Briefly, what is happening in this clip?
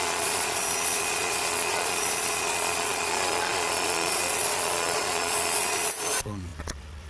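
Corded handheld rotary tool running against a motorcycle rear brake caliper, cleaning the seized caliper's corroded metal for a rebuild.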